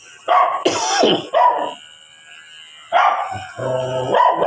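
A dog barking several times in short loud calls, with a longer drawn-out call near the end.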